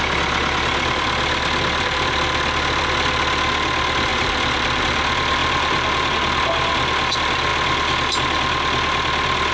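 Farm tractor engine idling steadily, with a constant whine over it. A couple of light clicks come near the end.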